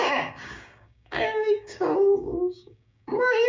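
A young man's voice: a few quick coughs, then drawn-out, strained vocal sounds with a short break in the middle.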